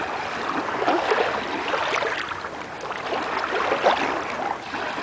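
Small waves of lake water lapping and splashing irregularly against the shoreline rocks.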